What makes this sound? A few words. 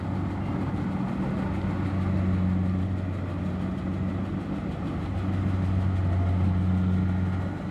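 combine harvester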